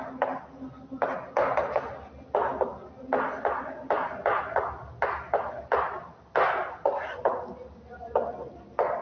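Chalk writing on a chalkboard: an irregular run of sharp taps and short scratching strokes, about two a second, as letters are written.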